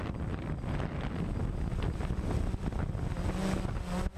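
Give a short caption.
DJI Phantom quadcopter's motors and propellers running, picked up by the GoPro riding on it, with wind and prop wash buffeting the microphone.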